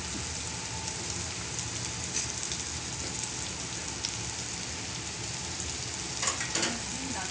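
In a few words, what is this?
sizzling meat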